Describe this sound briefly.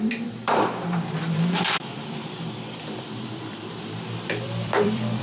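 Metal transmission parts clinking and knocking as the internals are seated by hand in the transmission case: a run of sharp metallic clinks, each with a short ring.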